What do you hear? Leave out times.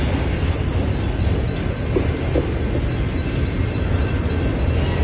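Union Pacific autorack freight cars rolling past close by: a steady, loud rumble of steel wheels on the rails.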